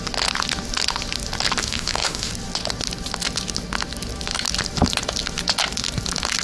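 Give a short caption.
Soapy foam bubbles popping and crackling as hands squish and rub the foam over the silicone ears of a binaural microphone, close up. A dense, irregular run of tiny pops.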